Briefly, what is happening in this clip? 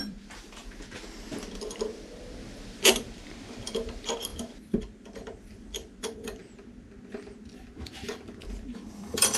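Metal parts and tools clinking and tapping against each other as they are handled.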